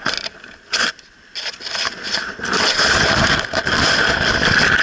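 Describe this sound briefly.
Grass, dry stalks and twigs scraping and rustling against a body-worn action camera as the wearer pushes through dense undergrowth.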